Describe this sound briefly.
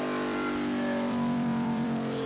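A 2023 Yamaha R1's crossplane inline-four with a full Austin Racing exhaust running on a dyno.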